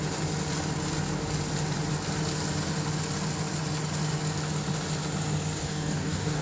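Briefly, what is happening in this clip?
Tractor engine and a one-row pull-type corn picker running steadily through standing corn, a constant low hum with steady machine tones, heard from a vehicle cab driving alongside.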